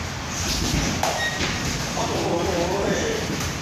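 Muay Thai sparring: a sharp strike of glove or shin guard landing about a second in, and a short drawn-out vocal call in the second half, over a steady low rumble.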